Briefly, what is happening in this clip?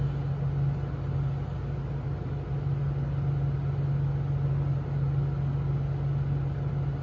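Steady low hum of an aquarium pump running, with a faint even hiss over it.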